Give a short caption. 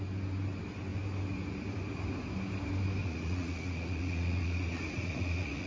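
JR East E235 series 1000 subseries electric train pulling away and gathering speed, its motor whine rising in pitch over a steady low hum.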